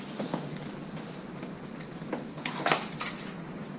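Small parts and packaging being handled and unpacked from a cardboard box: light rustling with a few short clicks and knocks, the loudest near three seconds in.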